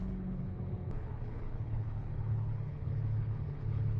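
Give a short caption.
John Deere 8270R tractor's six-cylinder diesel engine running, heard from inside the cab as the tractor moves off with a mounted cultivator.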